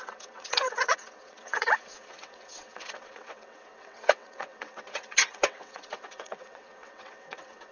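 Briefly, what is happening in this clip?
Clicks, taps and rustles of hands working cable wires into the screw terminals of a variable frequency drive and handling its plastic case.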